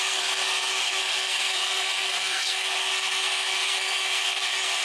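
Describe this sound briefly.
CNC router spindle running steadily while its bit cuts into a wooden board: a steady tone over an even hiss.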